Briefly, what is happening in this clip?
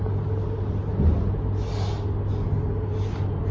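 Steady low room hum with a few short thumps and brief rubbing sounds.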